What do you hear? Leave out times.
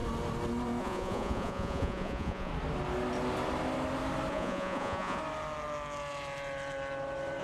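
Racing car engine at full throttle on a circuit, its pitch climbing through each gear and dropping again at the shifts and under braking.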